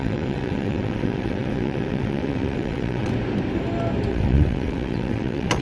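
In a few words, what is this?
cable handling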